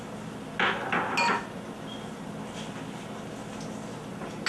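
Metal cooking utensils and pans clattering: a few sharp knocks and clinks about a second in and another near the end, over a steady low hum.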